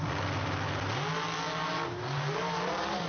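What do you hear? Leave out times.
Two drag-race cars, one a Mustang, sit rumbling at the starting line.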